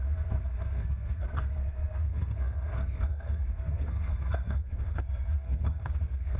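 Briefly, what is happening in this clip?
Hobie 20 catamaran at about 21 mph, a steady low rumbling of rushing water and spray against the hulls with wind on the microphone, sounding like an engine. Short splashes tick through it.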